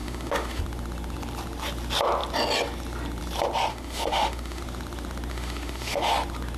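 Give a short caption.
Kitchen knife chopping peeled tomatoes on a wooden cutting board: runs of quick knocks of the blade against the wood, broken by short pauses.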